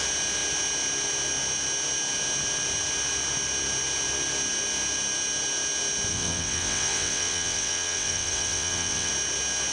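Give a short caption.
Electric RC helicopter (Align T-Rex 600 ESP) in flight, heard from a camera fixed to its skid frame. The motor and gears whine steadily at several fixed pitches over rotor and drivetrain noise.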